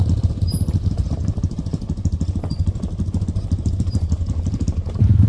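Small motorcycle engines putting along at low speed, an even, rapid engine beat. It gets louder about five seconds in.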